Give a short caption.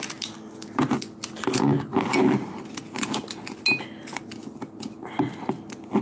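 Phone handling noise.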